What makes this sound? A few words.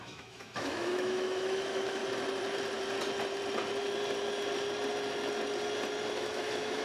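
coffee grinder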